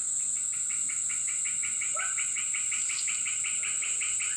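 A fast run of evenly repeated short calls from a swamp animal, about six or seven notes a second in two pitches, over a steady high drone of insects.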